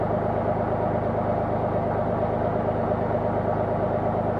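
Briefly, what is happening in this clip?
A tractor engine idling steadily.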